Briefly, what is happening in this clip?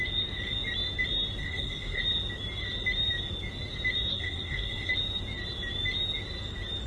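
Chorus of many frogs: short, high chirping calls overlapping continuously, over a steady low hum.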